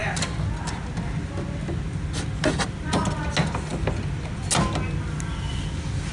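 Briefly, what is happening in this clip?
Several sharp clicks and knocks from the opened inkjet printer's carriage and ink-tube parts.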